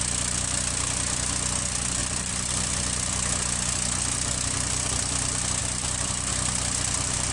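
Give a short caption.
An old farm tractor's engine running steadily as the tractor drives along, heard close up from the seat.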